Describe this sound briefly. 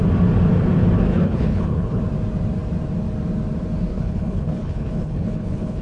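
Tram running along its line, heard from on board: a steady low rumble of wheels on rail with a constant hum.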